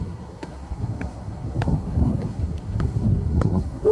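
Wind buffeting the phone's microphone: a low, uneven rumble that grows louder about halfway through, with a few light clicks.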